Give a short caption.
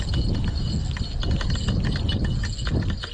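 Offshore Angler Tightline TLB4000 spinning reel cranked fast while fighting a hooked fish: quick clicking from the reel's gears over a heavy, rhythmic low rumble of hand and reel rubbing right at the microphone.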